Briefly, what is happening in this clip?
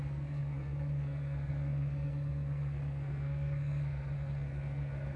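Tractor engine running at a steady speed, heard from inside the cab as a constant low hum.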